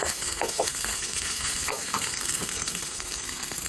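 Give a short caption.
Fried rice sizzling in a skillet while a metal spatula stirs and tosses it: a steady frying hiss broken by irregular scrapes and clicks of the spatula against the pan.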